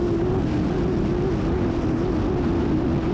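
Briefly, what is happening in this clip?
Racing hydroplane's engine running hard, heard from on board, its pitch wavering up and down without a break, over a steady rush of wind and water spray.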